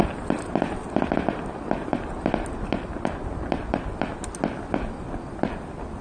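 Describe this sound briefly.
Fireworks going off in a rapid barrage.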